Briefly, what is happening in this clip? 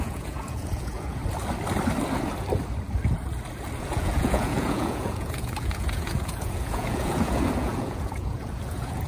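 Small waves washing and lapping against a rocky, seaweed-covered shoreline.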